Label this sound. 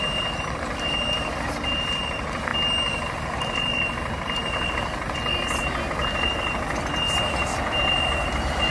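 reversing alarm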